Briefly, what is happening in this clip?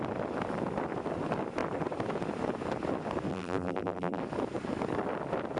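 Heavy wind buffeting the microphone from the window of a moving bus, steady and gusting, with the bus's road noise underneath.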